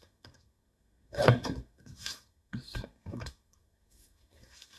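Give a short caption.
Paper-crafting handling sounds: a handheld banner punch clacking through a strip of cardstock, with cardstock being shuffled and set down on a craft mat. These come as scattered clicks and taps with quiet gaps between them.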